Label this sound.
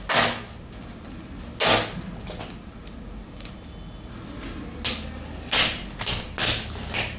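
sticky tape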